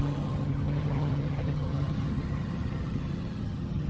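Motorcycle engine running steadily under a broad rush of wind noise, its note dropping lower about halfway through.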